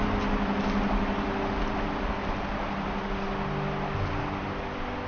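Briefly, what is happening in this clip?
Creek water rushing steadily, with low droning tones held underneath that shift slowly.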